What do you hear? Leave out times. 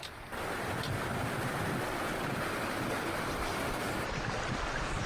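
Fast-flowing floodwater rushing over land, a steady, loud rush of water with wind on the microphone.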